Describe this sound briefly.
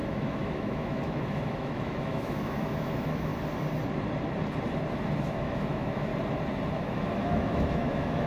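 Running noise inside a Tobu subway-through train, set 9152, with GTO-VVVF traction equipment: steady wheel-on-rail and tunnel rumble.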